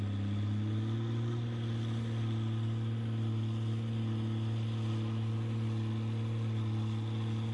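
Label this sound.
tractor engine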